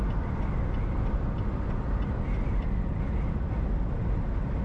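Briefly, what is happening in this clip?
Semi-truck cruising at a steady speed on the highway: a steady, loud, low rumble of engine and road noise with no change.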